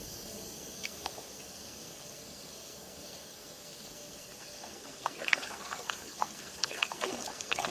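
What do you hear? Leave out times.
Kayak paddle strokes: splashes and drips of water off the paddle blades in a few short bursts, with quiet gliding between them.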